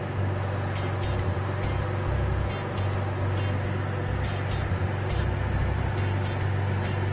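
Steady low hum of a laminar-flow clean bench's blower, with faint light ticks of a small screwdriver and metal parts on an opened laptop hard drive.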